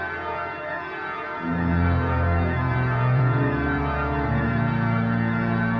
Pl. Saint-Sernin, Toulouse, France - organ